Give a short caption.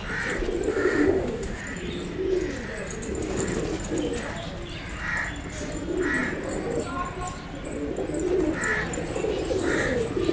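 A flock of fancy domestic pigeons cooing continuously, many birds overlapping.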